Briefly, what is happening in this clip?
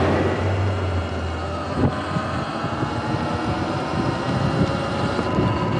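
Sur-Ron Light Bee electric dirt bike under way: the motor's whine rising and falling in pitch with speed, over tyre and wind noise.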